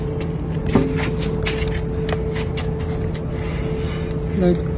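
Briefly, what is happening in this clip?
Large ceramic tiles knocking and clacking against each other as one slab is pulled forward from an upright stack.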